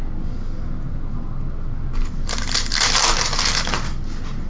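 Upper Deck hockey card pack wrapper crinkling and tearing, one rustle of about a second and a half past the middle, the pack being ripped open.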